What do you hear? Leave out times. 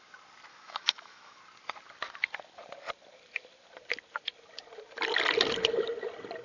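Creek water moving past a camera held underwater.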